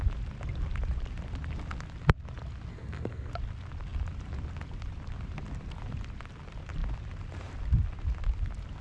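Steady rain falling, with close drops ticking sharply at irregular moments and one louder tick about two seconds in. Low rumbles come near the start and again about seven and a half seconds in.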